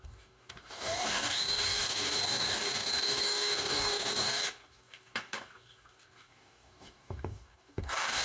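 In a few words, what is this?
cordless drill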